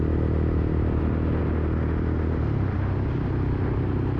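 Motorcycle engine running steadily under way, with a steady rushing road noise over it; the engine note shifts about two and a half seconds in.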